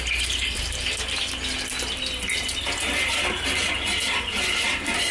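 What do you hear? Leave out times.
Pork lard frying in a large iron tacho over a wood fire: a steady sizzle with many sharp crackling pops.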